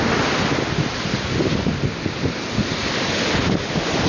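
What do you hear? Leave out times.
Ocean surf breaking and washing up a sandy beach, with gusty wind buffeting the microphone in uneven low rumbles.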